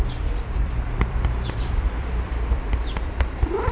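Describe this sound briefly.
A hand patting a large long-haired cat's rump in a quick run of pats, which the sensitive microphone picks up as heavy low thumps. Several times the cat gives short, trembling vocalisations, its sign of enjoying the patting.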